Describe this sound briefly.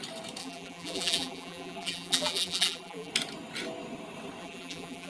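A metal ladle and tongs clinking against a large metal cooking pot and a wire-mesh spice basket sitting in simmering broth. There are a dozen or so sharp, irregular clinks over a steady background hiss.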